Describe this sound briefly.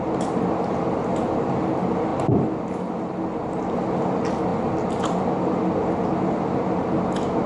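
Wet mouth sounds of someone eating fish and rice by hand: faint chewing and lip-smacking ticks over a steady low hum.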